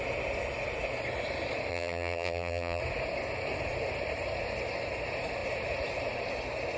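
Steady light rain falling, an even, unbroken hiss of drops.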